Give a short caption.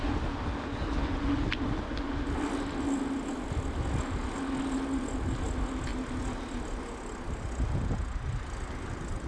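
Bicycle riding.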